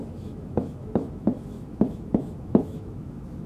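Plastic pen tip tapping and stroking on the glass of an interactive flat-panel display while writing a word: a string of about seven short, sharp clicks over three seconds.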